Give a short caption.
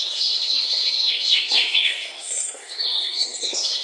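Songbird singing.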